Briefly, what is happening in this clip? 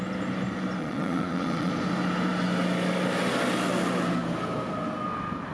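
A 2004 JCB Fastrac 3220 tractor's Cummins 5.9-litre six-cylinder diesel pulling along a road while towing a harrow, its engine note steady with several rises in pitch as it accelerates.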